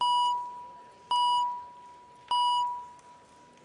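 Three chime tones about a second apart, each starting sharply and ringing down: the chamber's roll-call voting chime, signalling that the roll is open for members to vote.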